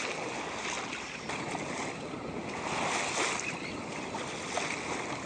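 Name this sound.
water and wind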